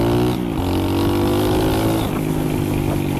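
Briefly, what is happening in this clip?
Lifan 125cc pit bike's single-cylinder four-stroke engine running hard, its pitch rising and dropping back again and again as the throttle opens and closes or the gears change.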